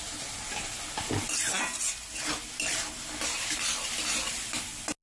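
Metal spatula stirring and scraping diced vegetables and spices around an aluminium kadai, with a steady sizzle of frying in mustard oil and several sharp scrapes of the spatula against the pan. This is the masala being fried down (kashano) with the vegetables after turmeric has been added.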